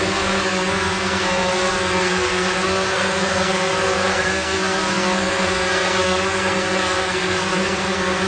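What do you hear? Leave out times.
DJI Mavic 2 Zoom quadcopter hovering, its propellers giving a steady hum of several held tones over a rush of air, about 75–76 dB on a noise meter.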